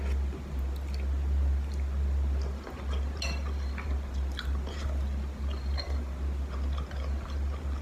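Close-miked slurp of instant ramen noodles at the start, then quiet chewing with small wet mouth clicks. A sharp clink just under three and a half seconds in: a metal utensil against the glass bowl. A steady low hum lies under it all.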